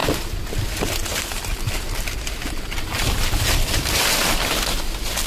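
Leaves and twigs rustling and brushing close past the phone in short crackling bursts, with a louder rustle about three and a half seconds in.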